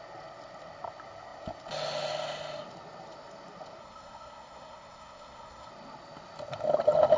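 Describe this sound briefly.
Scuba diver's regulator breathing underwater.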